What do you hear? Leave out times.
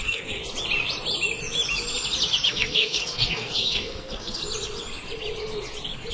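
Songbird chorus.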